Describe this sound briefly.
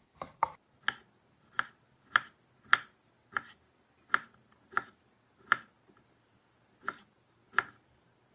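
Kitchen knife chopping pickled gherkins on a wooden cutting board.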